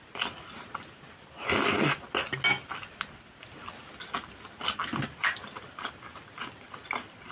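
Close-miked wet chewing and lip-smacking, the mouth sounds of someone eating. Scattered small clicks run throughout, with a louder noisy burst a little over one and a half seconds in and a sharp click about two and a half seconds in.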